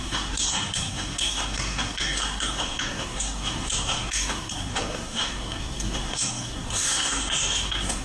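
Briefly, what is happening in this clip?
Close-miked chewing of cooked bamboo shoot: a dense run of small wet crackles and clicks, with a few louder bites scattered through.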